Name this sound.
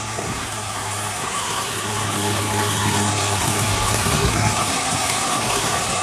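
car engine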